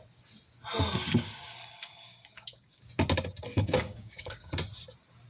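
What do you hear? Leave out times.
Kitchen items being handled, clattering and knocking in irregular bursts with short quiet gaps between them.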